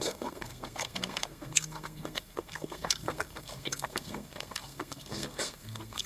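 Close-miked chewing of spicy stir-fried prawn meat: wet mouth clicks and smacks with many short, irregular crackles.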